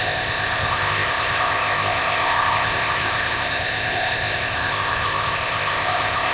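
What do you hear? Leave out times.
Atomstack A10 Pro 50 W diode laser engraver running while engraving a tile: a steady fan whir and hum.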